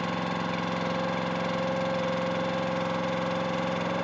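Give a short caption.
The small gasoline engine of a Countyline 25-ton log splitter running steadily.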